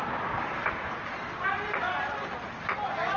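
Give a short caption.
Chef's knife chopping watermelon into large chunks on a cutting board: a string of sharp, irregularly spaced knocks as the blade comes down through the flesh onto the board.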